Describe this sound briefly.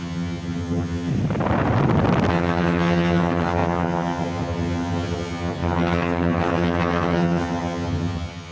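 Wind buffeting the phone's microphone over the rush of a ship's bow wave breaking around the bulbous bow.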